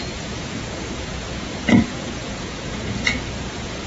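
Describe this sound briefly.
Small sharp clicks of a lock pick and tension wrench working the serrated security pins of an American Lock 700 series padlock.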